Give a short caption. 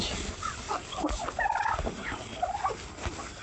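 Poultry calling and clucking: many short scattered calls.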